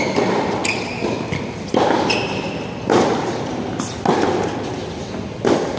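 Tennis rally: about seven sharp pops of racket strikes and ball bounces, roughly one a second, echoing under the hall roof, with short high squeaks in between.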